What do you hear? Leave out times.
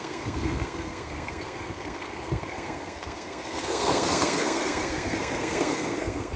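Small sea waves breaking and washing over a stony shore, with wind rumbling on the microphone.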